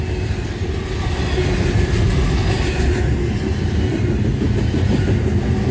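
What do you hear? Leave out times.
Double-stack intermodal well cars of a freight train rolling past at close range: a steady low rumble of wheels on rail with a thin steady tone over it and a few sharp clicks.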